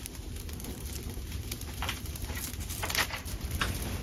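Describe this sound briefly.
Bonfire of garden waste, dry sticks and green leaves, crackling and popping, with a few sharp snaps and the rustle of debris being handled.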